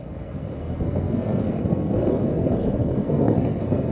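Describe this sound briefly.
Riding noise on a moving Yamaha FZS V3 motorcycle: wind rushing over the rider's camera microphone, with traffic around.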